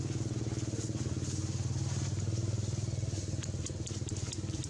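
An engine running steadily with a fast, even throb. Several sharp clicks come in over it near the end.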